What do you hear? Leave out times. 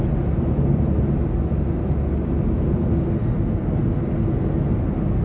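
Steady engine and road noise of a Suzuki Alto 660 cc's small three-cylinder engine cruising at highway speed, heard from inside the car, with a low, even rumble and a faint steady hum.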